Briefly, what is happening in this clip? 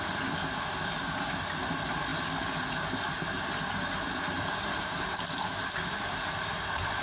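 Kitchen faucet running steadily into a sink.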